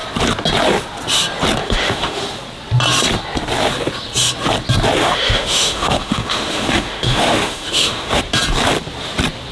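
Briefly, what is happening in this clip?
Hands kneading bread dough in an enamel bowl: irregular pressing and folding sounds.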